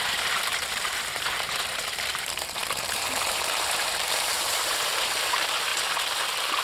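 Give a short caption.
Fingers picking and breaking open a large eggshell, with small clicks and cracks.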